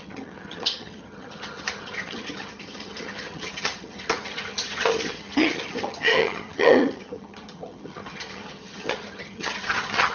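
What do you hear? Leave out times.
Several people chugging water from plastic bottles in a race: irregular gulps, gurgles and gasps, with short crackles from the plastic bottles.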